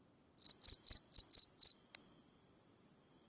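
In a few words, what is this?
cricket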